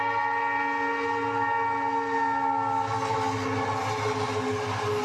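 Indian Railways diesel locomotive sounding a long, steady multi-tone horn as it passes, the chord dropping slightly in pitch about three seconds in. Under it is the continuous low rumble of the locomotives and train.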